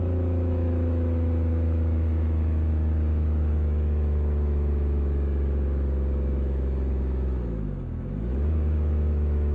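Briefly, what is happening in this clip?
Honda NSX's 3.2-litre V6 running under load, heard from inside the engine compartment under the rear glass hatch.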